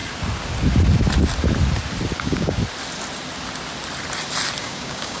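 Wind buffeting the camera microphone in low rumbles for about three seconds, with a few footsteps and crackles in dry leaf litter, then settling to a faint steady breeze.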